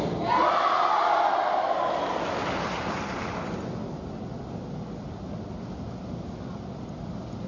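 An arrow strikes the target with a sharp crack, followed within a second by the crowd cheering the hit, a swell of voices that dies away over about three seconds.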